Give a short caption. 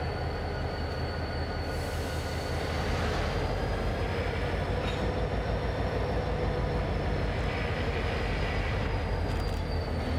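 EMD GP38-series diesel locomotives running at low throttle as they creep through a yard, a steady low engine rumble that slowly grows louder, with a thin high wheel squeal from the flanges on curved track wavering throughout. A few short hissing bursts cut in.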